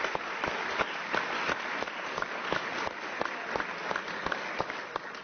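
An audience of students applauding, a dense, steady run of hand claps.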